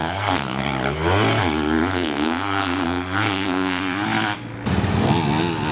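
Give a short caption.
Enduro motorcycle engines revving hard off-road, pitch climbing and dropping with throttle and gear changes, in several short takes that cut abruptly from one to the next.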